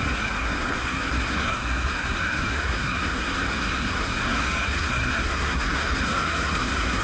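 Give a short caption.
Wind rumbling over the microphone of a camera on a moving motorcycle, with the steady running of vintage motorcycle engines underneath at cruising speed.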